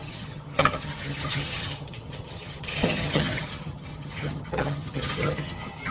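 Metal exhaust downpipe clanking and scraping against the car's underbody as it is worked up into place by hand, with a sharp clank about half a second in and more knocks about three and four and a half seconds in.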